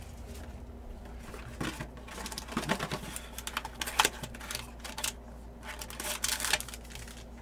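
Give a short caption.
Hands opening trading-card boxes and packs: cardboard box flaps and a foil pack wrapper rustling and crinkling.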